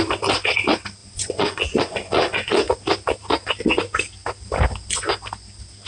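Close-miked eating sounds: wet, irregular chewing and lip-smacking clicks of a person eating rice and curry by hand. They thin out toward the end.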